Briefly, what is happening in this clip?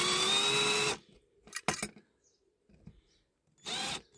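Cordless drill running in several bursts.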